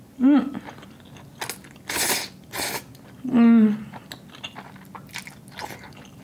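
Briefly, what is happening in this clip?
A person eating spaghetti.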